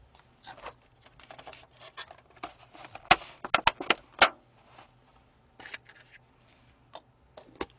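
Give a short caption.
Scattered light clicks and taps of chopsticks and small cups and lids being handled at a plastic sushi tray.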